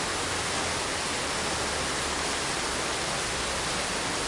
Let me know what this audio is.
Heavy rain in a backyard with people talking
Recorded from balcony of an old house in a city. Apart from the heavy rain you hear people talking from other balconies.
Recorded in Basel, Switzerland.
fieldrecording, soundscape, rain, weather, raindrop, ambiance, raining, ambient, atmosphere, field, ambience, recording, water, drip, wet, drops, field-recording, storm, dripping, raindrops, nature